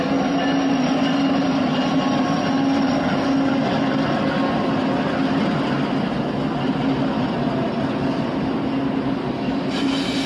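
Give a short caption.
Long freight train passing.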